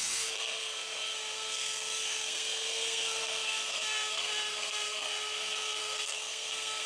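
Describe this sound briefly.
Small handheld rotary tool running with a steady high whine as its bit engraves a pattern into a brass spoon lure.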